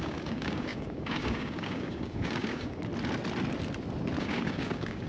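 Ride noise of a mountain bike on a rough, wet trail: wind buffeting the microphone and the bike rattling and thudding over roots and rocks, in repeated surges.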